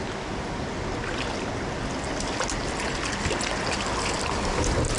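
Stream water running steadily, with scattered splashes and knocks in the second half as a hooked brown trout is brought in and landed with a net.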